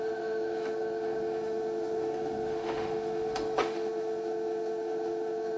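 A steady hum made of several fixed tones, with a few faint clicks and one sharper click a little before four seconds in.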